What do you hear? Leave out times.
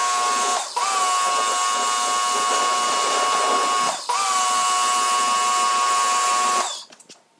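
Greenworks 1600 PSI electric pressure washer running and spraying water onto a mower: a steady motor whine with a hiss of spray.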